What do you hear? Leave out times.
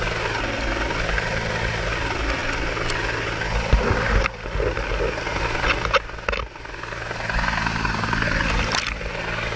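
Helicopter hovering close overhead: a steady rotor and engine roar, with rotor downwash buffeting the microphone and sea spray.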